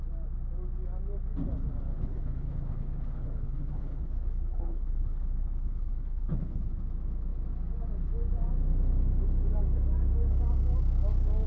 schenkenschanz, ferry
On the small ferry boat that transports passengers from Düffelward through a small Rhine arm to the Rhine island with the village Schenkenschanz. The sound of the boat motor and the ferry shipman talking to his passengers. At the end the sound of the metal ramp touching the concrete landing area.
soundmap d - social ambiences and topographic field recordings